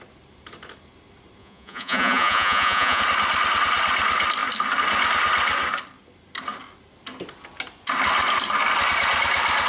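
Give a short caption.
Honda Giorno Crea AF54 scooter's two-stroke 50cc engine starting after a few faint clicks and running loudly and evenly.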